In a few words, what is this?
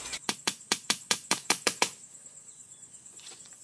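tapping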